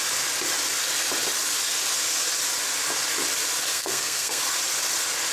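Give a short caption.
Minced meat in tomato puree sizzling in a non-stick frying pan as a wooden spatula stirs and scrapes it, cooking off the liquid.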